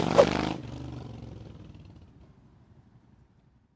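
Cruiser motorcycle engine running, with two sharp pops about a quarter second apart at the start. The sound drops away abruptly a little under a second in and fades out over the next few seconds.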